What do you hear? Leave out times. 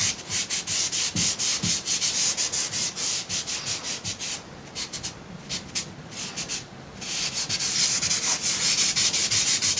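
Folded paper tissue rubbed back and forth over pencil graphite on drawing paper, blending the shading.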